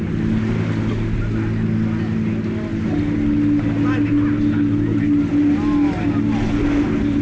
Alghero Sassari, Italy - Marina
I recorded this while laying on the beach in Alghero. I'm not sure what was being played on the speakers on the beach that day but it mixed very well with the sounds of the beach.